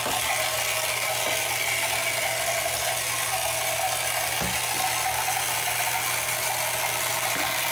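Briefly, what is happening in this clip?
Battery-powered 1968 Ideal Motorific Boaterific toy outboard motor running steadily, its small electric motor spinning the propeller to drive the toy boat through the water, with a few faint clicks.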